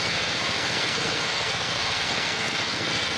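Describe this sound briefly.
Band sawmill running steadily, its blade sawing lengthwise through a trembesi (rain tree) log: an even, unbroken sawing noise over the steady hum of the machine.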